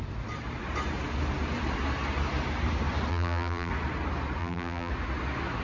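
Street traffic: a vehicle passing, its tyre and engine noise swelling and then fading over a steady low rumble.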